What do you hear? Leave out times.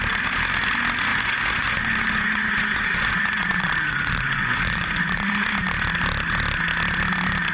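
USAC midget race car's four-cylinder engine at racing speed, heard from on board. The revs rise and fall several times as the car goes around the dirt oval.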